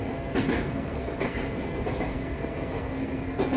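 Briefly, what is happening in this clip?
Joshin Electric Railway train running along the Joshin Line.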